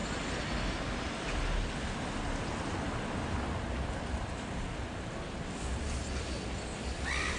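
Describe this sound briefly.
Steady rumble of city traffic.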